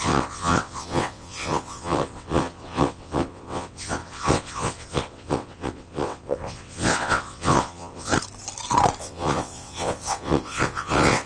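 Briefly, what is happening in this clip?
Crunchy biting and chewing of packed freezer frost and thin frozen ice spikes, heard close up as many rapid crisp crunches.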